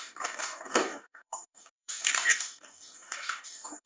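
Plastic packaging rustling and crinkling in irregular bursts as camera accessories are handled, with a few light clicks.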